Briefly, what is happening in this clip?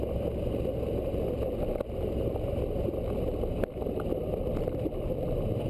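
Suzuki V-Strom 650's 645 cc V-twin engine running as the motorcycle is ridden along a gravel trail, its pitch shifting now and then with throttle and gears. A few sharp clicks sound over it.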